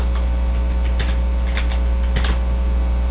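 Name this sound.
computer keyboard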